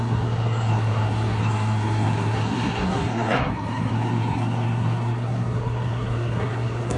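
Tracked hydraulic excavator's diesel engine running steadily with a low hum as the machine swings its boom, and a single sharp clank about three and a half seconds in.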